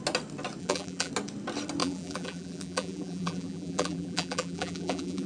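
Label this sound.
frying food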